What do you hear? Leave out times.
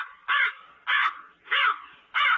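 Crow cawing.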